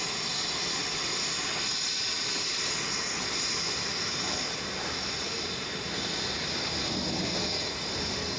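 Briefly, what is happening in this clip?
Steady hiss of steam escaping from a steam locomotive.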